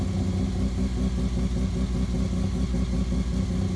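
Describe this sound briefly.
Mazda 12A two-rotor rotary engine, freshly installed in a Mazda Capella, idling steadily with a pulsing low end.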